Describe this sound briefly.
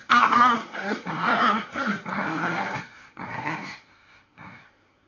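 A dog growling in repeated bursts while tugging at a rope toy: play growling in a game of tug-of-war.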